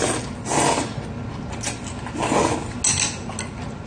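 Ramen noodles slurped in a few short bursts, with one sharp click about three seconds in.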